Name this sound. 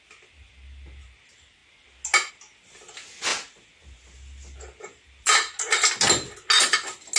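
hand tools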